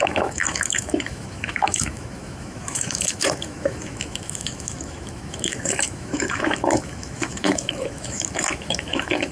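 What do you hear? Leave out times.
Close-miked biting and chewing of soft mochi ice cream, with many short, sharp wet mouth clicks and smacks.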